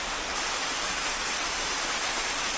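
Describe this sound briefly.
Water of a waterfall rushing in a loud, steady, unbroken rush of noise.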